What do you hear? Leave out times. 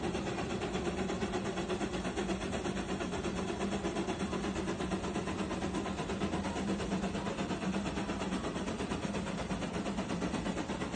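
Case steam traction engine under full pulling load, its exhaust beating in rapid, unbroken chuffs that run together into a steady, machine-gun-like rattle.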